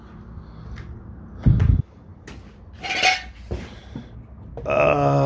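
Rummaging in a metal tool-chest drawer: a heavy thud about one and a half seconds in, then a short clatter and clink of metal tools about a second later. A man's voice starts just before the end.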